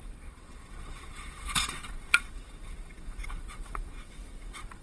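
Skis being handled and laid down on steep snow: scraping and rustling of snow and gear, with one sharp click about two seconds in and a few lighter clicks later.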